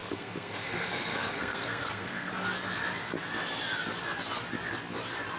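Pen writing on paper: faint scratching strokes with scattered light ticks as letters are formed.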